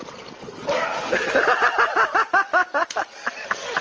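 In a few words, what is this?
laughter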